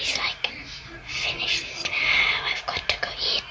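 A person whispering softly and indistinctly, with a few small, sharp clicks of clay beads and a wire hoop being handled.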